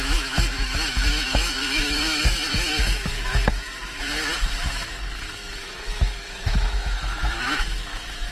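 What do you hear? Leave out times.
Two-stroke moped engine revving up and down as it is ridden hard, heard on board, with rattles and knocks over the bumps.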